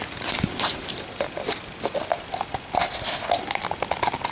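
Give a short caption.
Printed wrapper sleeve being peeled and torn off a plastic capsule toy egg.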